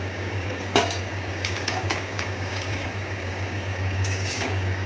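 A few light clinks of a metal spoon against a steel kadai as cooked pasta is scooped out, over a steady low room hum.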